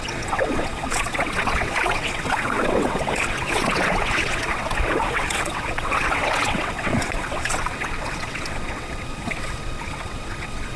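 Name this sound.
kayak paddle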